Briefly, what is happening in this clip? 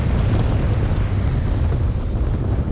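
Wind buffeting a helmet-top GoPro microphone at riding speed, over the low, steady drone of a BMW R1150R's boxer-twin engine.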